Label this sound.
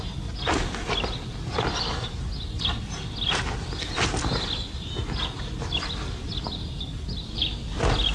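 footsteps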